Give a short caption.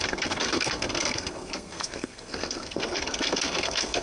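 Boat trailer's tongue jack being hand-cranked: a dense, steady run of rapid clicks and gear grinding as the jack is wound up until its foot clears the ground.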